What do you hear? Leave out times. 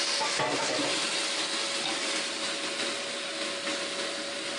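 Puréed tomatoes sizzling in hot oil and fried onion masala in a steel pot as they are scraped in from a plastic food-processor bowl and stirred with a spatula. Under the steady sizzle is a steady hum, with a few scrapes and knocks of the spatula against the bowl and pot.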